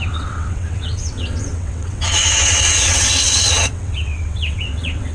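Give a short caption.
Aerosol carburetor cleaner sprayed through its red extension straw into carburetor jets to flush out clogged holes, in hissing squirts.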